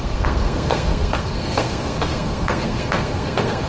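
Feet landing from star jumps (jumping jacks), a regular light thud a little over twice a second, over a low steady hum.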